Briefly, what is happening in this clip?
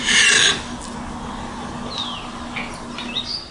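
A knife blade clicks against a plate.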